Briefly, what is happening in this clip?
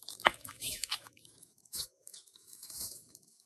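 Glossy slime being worked by hand, with irregular sticky pops, crackles and tearing sounds as it is pressed and pulled apart.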